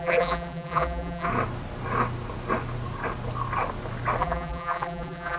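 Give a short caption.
Chewing a mouthful of thin, crisp Lay's potato chips.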